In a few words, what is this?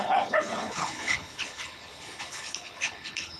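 puppy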